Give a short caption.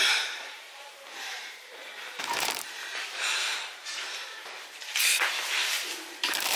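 Rustling handling noise on the recording device's microphone as it is touched and adjusted close up.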